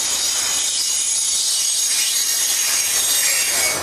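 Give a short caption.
Freight train of enclosed autorack cars rolling past.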